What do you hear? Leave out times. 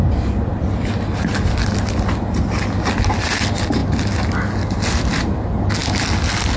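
Hands handling and unfolding a folding metal desktop stand on a plastic packing sheet: rustling and crinkling of the plastic, with clicks from the stand's hinged parts.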